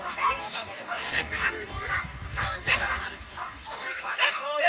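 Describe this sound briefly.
Dogs barking and yipping in short, repeated barks.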